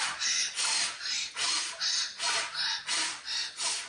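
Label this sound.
breathing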